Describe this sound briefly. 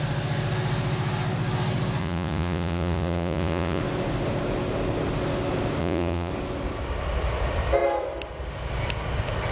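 CSX diesel freight trains passing close by.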